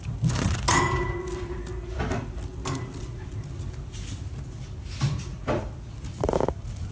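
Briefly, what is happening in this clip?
Scattered light rustles and clicks from a wire birdcage holding a sparrow.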